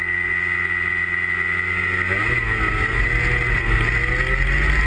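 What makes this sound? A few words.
snowmobile engine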